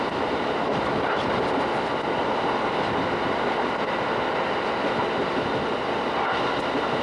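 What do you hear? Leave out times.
Shinano Railway SR1 series train running, heard from inside the car.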